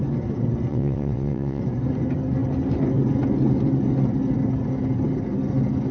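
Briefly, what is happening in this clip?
A 7½-inch-gauge ride-on locomotive's engine running as the train pulls away and rolls along the track.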